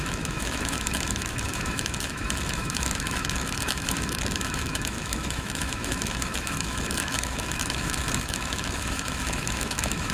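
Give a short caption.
Wind rushing over a handlebar-mounted camera's microphone and road noise from a road bike's tyres during a fast downhill descent: a steady, loud rush with a heavy low rumble and a faint steady hum.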